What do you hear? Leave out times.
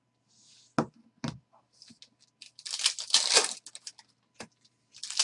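Foil trading-card pack wrappers being torn open one after another.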